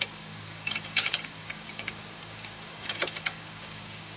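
Irregular small metal clicks and clinks of a wrench on a brake caliper's bleeder valve as it is turned closed, coming in short clusters.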